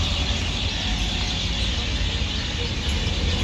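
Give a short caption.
Steady low background noise.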